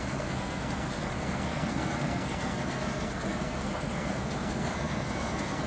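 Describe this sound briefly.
Tractor's diesel engine running steadily while driving a front-mounted reaper, its cutter bar and reel working through the crop, with a rhythmic mechanical clatter.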